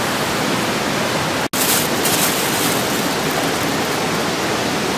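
Steady rushing of flowing stream water, an even hiss with no distinct events. The sound cuts out for an instant a little under two seconds in.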